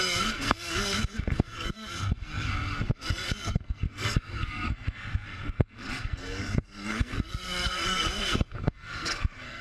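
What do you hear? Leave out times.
Motocross bike engine heard from on board while riding a dirt track, its pitch repeatedly climbing under throttle and dropping back as the rider shifts and brakes for corners, with rattling from the bike over rough ground.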